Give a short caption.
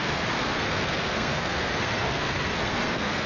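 Cessna 210 Turbo Centurion's turbocharged six-cylinder engine and propeller running steadily in flight, heard as a constant, even rush mixed with airflow noise.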